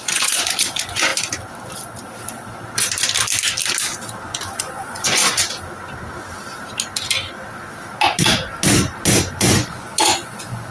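Light rustling and clatter of kitchenware as slivered almonds are scattered into an aluminium cooking pot of layered sweet rice. About eight seconds in comes a quick run of four or five sharp knocks, the loudest sounds here.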